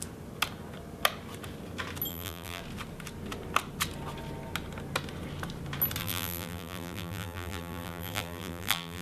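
Irregular light clicks and small metallic clinks of a small Phillips screwdriver taking out the screws that hold the hard-drive caddy in an Acer Aspire 5 laptop's plastic bottom case.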